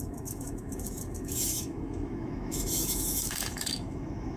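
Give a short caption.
Light clicks and taps of small pieces and metal tweezers being handled on a plastic weighing tray and pocket scale.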